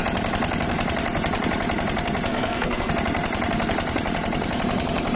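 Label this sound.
diesel engine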